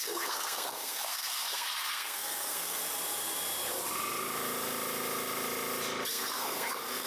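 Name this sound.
plasma cutter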